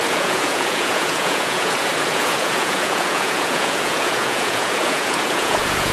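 A shallow rocky stream running over stones, a steady rush of water. Near the end a low rumble comes in, and a sharp click sounds just before the close.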